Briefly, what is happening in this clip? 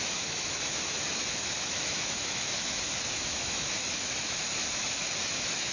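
Large tiered waterfall, a steady, loud rush of falling water.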